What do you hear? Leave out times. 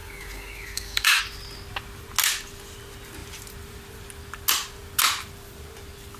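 Sharp plastic clicks from a Bosch GSB 18V-85 C cordless combi drill as its controls and chuck are worked by hand: about fifteen, spaced irregularly, some in quick pairs.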